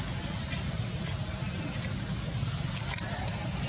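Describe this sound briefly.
Outdoor ambience: a steady low rumble under a high insect buzz that swells and fades.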